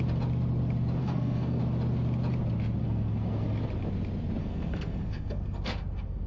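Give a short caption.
Square-body pickup plow truck's engine running under load while plowing snow.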